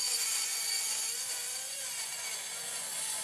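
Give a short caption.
Corded Dremel rotary tool cutting and grinding a notch in a sheet-metal exhaust shield. The motor whines up to speed and its pitch sags each time the bit bites into the metal. It stops and starts again several times.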